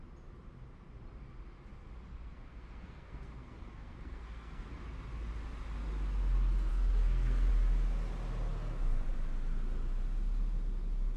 Soundscapes > Urban
OM-08 vs EM272 outdoor - EM272 version
Outdoor mic comparison : Rycote OM-08 vs Clippy EM272 – EM272 version. For my friend Nico and all of you who might be interested, here is a microphone comparison between Rycote OM-08 and Micbooster Clippy EM272. This is the EM272 version, recorded from my balcony. One can hear a generic suburban atmosphere, with some cars passing by in the street, some people talking (kid and adults), and noises from the surroundings. Mics were placed about 36cm apart. Recorded with zoom H5Studio.
outdoor, balcony, EM272, street, Clippy, comparison